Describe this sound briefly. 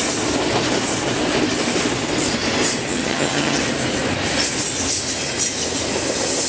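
Loaded double-stack container well cars rolling past: a steady rumble of steel wheels on rail, with rapid clickety-clack over the rail joints.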